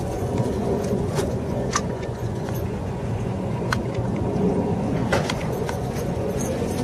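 Steady low background rumble and hiss with about six faint sharp clicks scattered through it, from a handheld camcorder being swung around outdoors.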